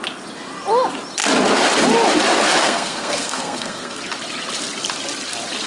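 Rhesus macaque jumping into a pool: a sudden loud splash about a second in, dying away into water sloshing and trickling. A couple of short high calls come just before and during the splash.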